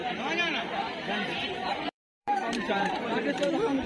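Many people talking at once: crowd chatter, cut off by a brief moment of dead silence about halfway through.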